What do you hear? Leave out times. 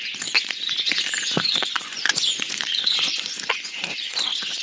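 Small birds chirping and singing steadily over a dense, fast crackle of clicks and patter.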